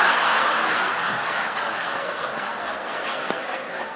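Large auditorium audience laughing, loudest at first and slowly dying down.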